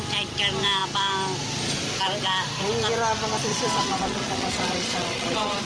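People talking over the steady low running of a motor vehicle engine close by in street traffic.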